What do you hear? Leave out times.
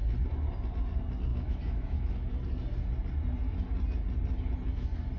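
Vintage Porsche race car's engine idling with a steady low rumble, heard from inside the cockpit.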